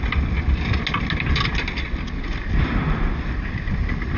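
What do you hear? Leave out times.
Wind buffeting the microphone on an open boat, a steady low rumble.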